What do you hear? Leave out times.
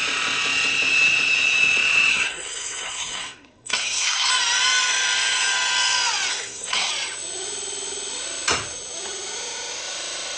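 The hydraulic pump of a 1:16 Huina 336 RC hydraulic excavator whining in repeated runs that start and stop, its pitch rising and falling as the boom, stick and bucket are worked.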